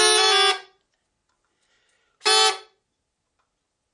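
Diple, the Dalmatian wooden double reed pipe, blown by mouth without its bag in short test notes: a held two-pitch reedy note that stops just under a second in, then one brief blast about two and a half seconds in.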